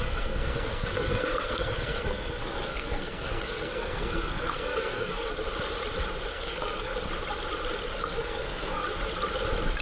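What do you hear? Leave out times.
Swimming-pool water heard underwater: a steady, muffled rush with faint gurgles and ticks as the runners churn the water.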